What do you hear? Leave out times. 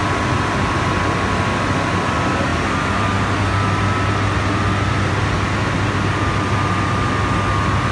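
An 850 kW Francis hydro turbine and its generator running: a loud, steady rushing noise with a low hum and a few high, steady whining tones.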